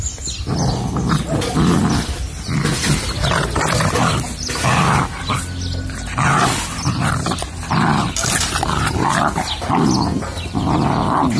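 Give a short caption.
Puppies growling at each other as they play-fight, in many short, irregular bursts.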